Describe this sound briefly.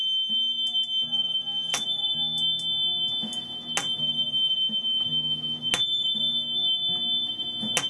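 Tuning forks.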